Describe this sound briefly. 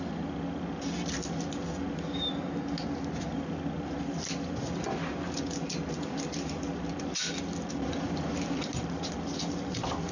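Metal bar clamps clinking and clicking as they are handled and tightened across a glued-up board, a dozen or so scattered sharp knocks, some ringing briefly, over a steady low hum.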